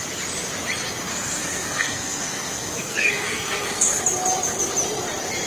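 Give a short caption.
Rainforest soundscape: many birds chirping and calling in short, scattered phrases over a steady high-pitched insect drone.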